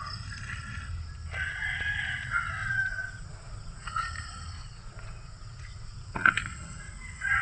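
A rooster crowing twice, once about one and a half seconds in and again near the end, with a couple of shorter calls between.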